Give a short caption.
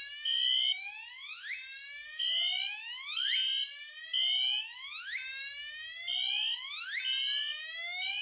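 Fire alarm horns sounding after a manual pull station is pulled.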